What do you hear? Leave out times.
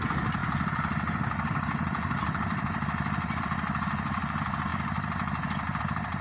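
Walk-behind motor tillers running steadily as they churn the soil around the trees.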